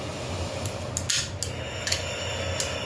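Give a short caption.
Irregular clicks, scrapes and rattles of a Springfield 10 mm pistol magazine, its spring and an extension base plate being worked together by hand: a stiff, fiddly fit that takes repeated tries.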